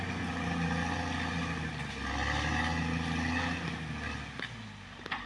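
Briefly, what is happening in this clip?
Caterpillar D6R XL bulldozer's diesel engine working steadily.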